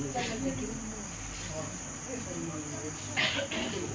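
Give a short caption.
Indistinct voices talking faintly in the background over a steady high-pitched tone.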